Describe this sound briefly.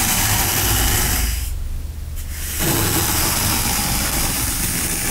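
Small toothed rake dragged through fine sand, a soft hissing scrape as its tines comb grooves. Two strokes.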